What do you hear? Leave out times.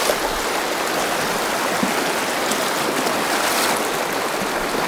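Swift river current rushing and splashing around a person wading across it, a steady rush with a few brief splashes.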